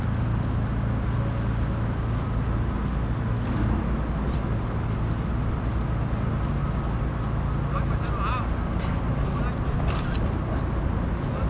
workers lifting Friedrich Engels from his place at Marx-Engels-Forum. because of the planned new subway U5, Marx and Engels have to move about 150m to a temporary home. at this place, they will look straight west instead of east as before. many journalists are present.
Berlin, Deutschland, September 2010